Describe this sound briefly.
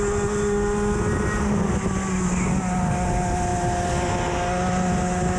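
Racing kart engine heard from on board under full throttle.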